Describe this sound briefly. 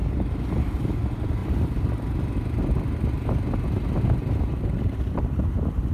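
Wind buffeting the microphone on a moving motorcycle, a loud, steady low rumble with the bike's running and road noise underneath.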